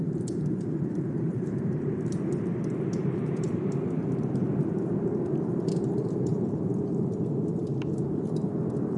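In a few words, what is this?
wind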